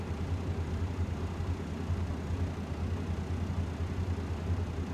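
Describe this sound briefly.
Steady low drone in the cabin of an Iveco Urbanway 18 Hybrid articulated bus.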